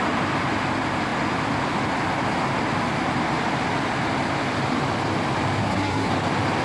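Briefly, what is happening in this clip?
Heavy diesel truck engines of a fire engine and a Freightliner rescue ambulance running steadily as the ambulance pulls out of the station bay.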